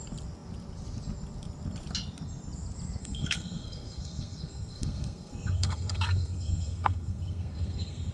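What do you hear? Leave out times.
Small wood fire crackling in a wire camp grill stove, with scattered sharp cracks.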